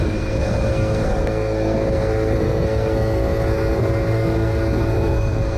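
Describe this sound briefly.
Outboard motor on a fishing boat running under way.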